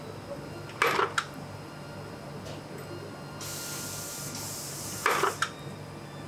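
Small bench press punching a metal fountain-pen nib blank: two sharp metallic strikes about four seconds apart, each followed by a quick second click. A hiss runs for a second or so before the second strike, over a steady low machine hum.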